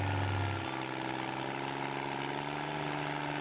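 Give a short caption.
Carlton stump grinder's engine running steadily while its cutter wheel grinds into a tree stump.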